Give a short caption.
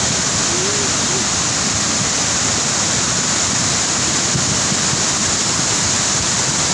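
The swollen Ciliwung River in flood, its floodwater rushing in a steady, unbroken roar; the river is still rising.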